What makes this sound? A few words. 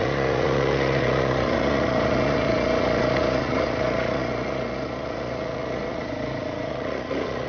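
ATV engine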